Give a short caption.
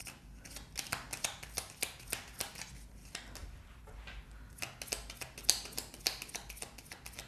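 Tarot deck being shuffled by hand.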